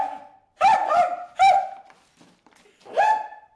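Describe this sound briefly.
A dog barking at goldfish in a pond.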